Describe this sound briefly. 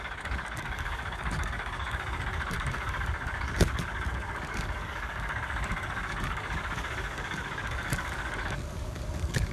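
Wind rumbling on the microphone of a phone carried on a moving bicycle.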